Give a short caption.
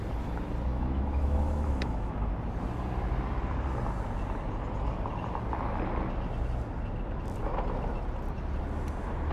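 Urban traffic heard from a moving bicycle: a steady low wind-and-road rumble with vehicles passing, and a few sharp clicks.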